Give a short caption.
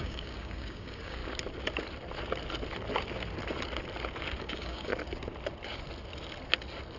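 Merida TFS 800D mountain bike ridden over a dirt and gravel track: a steady low rumble of the tyres on the rough ground.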